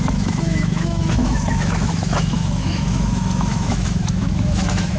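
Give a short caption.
Outdoor ambience: a steady low rumble.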